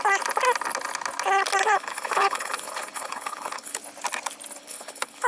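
Hand tools clicking and rattling while bolts holding the car's radio unit are removed. Short, high, curving squeaky chirps come in several times over the clicking.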